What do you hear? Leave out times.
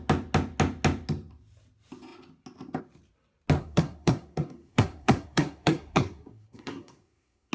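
Hammer striking the handle of a screwdriver braced against the edge of a corroded bathtub drain flange, knocking the drain round to loosen it because its centre is too corroded to grip.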